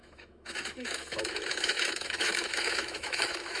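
A paper fast-food bag rustling and crinkling as it is handled, starting under a second in and carrying on steadily with many small crackles.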